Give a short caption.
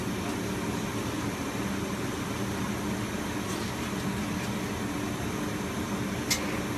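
Steady hum of CRT cutting machinery, with a few sharp knocks as the CRT tube is handled in the machine.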